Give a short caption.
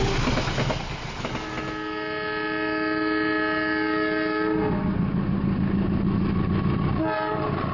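A series of multi-tone Indonesian diesel locomotive horn blasts, one after another, sounded as the Semboyan 35 signal. Several drop in pitch as the locomotive passes. Under some blasts runs the rumble and rail clatter of the passing train.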